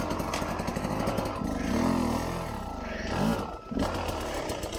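Sherco 250 SER two-stroke dirt bike engine running and revving in rising and falling bursts, with knocks of the bike against brush; the engine noise drops away right at the end.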